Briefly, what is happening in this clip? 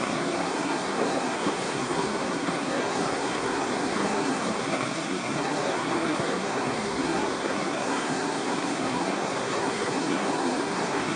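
River whitewater rushing steadily, an even noise of churning rapids.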